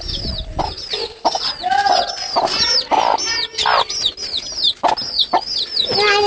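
Chicks peeping without pause in short, high cheeps that slide downward, several a second, with a hen clucking now and then among them.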